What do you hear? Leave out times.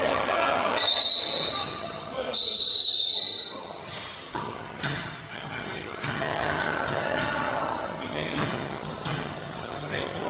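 Basketball bouncing on a gym floor, with voices of players and spectators echoing in a large hall.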